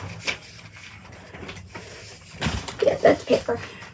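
Loose-leaf binder paper being handled and rustled, with a couple of sharp clicks.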